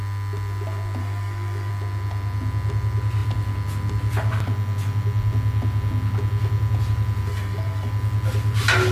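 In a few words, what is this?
hum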